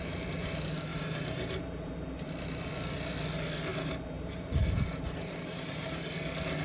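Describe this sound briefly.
Wood lathe starting up.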